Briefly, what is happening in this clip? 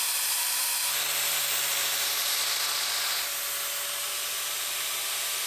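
Electric angle grinder fitted with a polishing pad.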